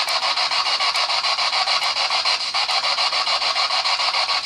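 Spirit box sweeping through radio stations: a steady hiss of radio static chopped into rapid pulses, many a second.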